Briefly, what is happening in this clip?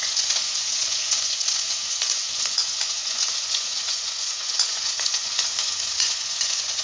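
Chopped onion, garlic, ginger and green chillies sizzling steadily in hot oil in a pressure cooker, with scattered sharp crackles and pops.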